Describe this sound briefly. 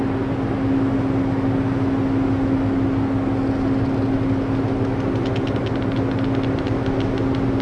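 Ship engines running steadily, heard as an even drone with one constant humming pitch, from a large container ship and the harbour tugs working it.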